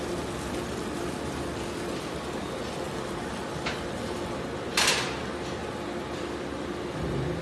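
Waste shredding line and belt conveyor running with a steady machine hum, shredded waste pouring off the roller onto the conveyor. A brief loud clatter about five seconds in.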